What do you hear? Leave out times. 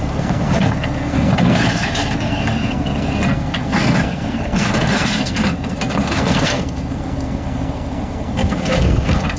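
Jeep TJ rock crawler's engine running at low speed as it crawls over rock, with loud bursts of rock crunching and scraping under the tyres several times.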